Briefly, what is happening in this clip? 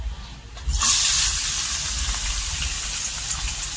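Chopped garlic sizzling in hot oil in a wok, a steady hiss with scattered sharp clicks.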